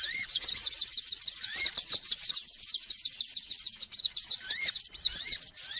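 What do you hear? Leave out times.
Bird-lure (pikat) audio of small birds chirping without a break: a dense run of quick, high rising chirps.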